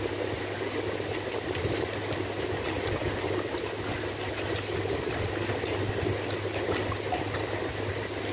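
Fingers mixing rice into thin curry gravy on a stainless steel plate: soft wet squishing, with light ticks of fingers and rice against the metal, over a steady low hum.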